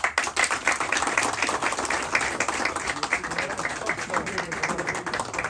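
Audience applause that starts suddenly just after the start, carries on steadily, and thins out at the end.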